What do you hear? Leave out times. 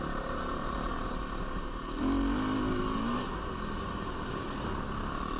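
Four-stroke single-cylinder dirt bike engine running along a trail, its pitch rising and falling several times as the throttle opens and closes.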